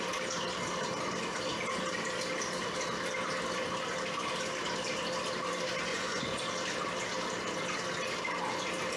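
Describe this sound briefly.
Steady trickle of moving water with small drips, over a faint steady hum.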